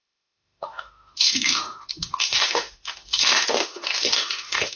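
Clear plastic protective wrap being peeled off the back of a new smartphone, crackling and crinkling in a run of irregular bursts that starts about a second in.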